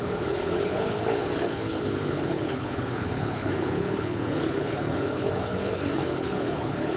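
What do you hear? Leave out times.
Several speedway motorcycle engines racing together, each one's pitch rising and falling over and over as the riders accelerate and back off.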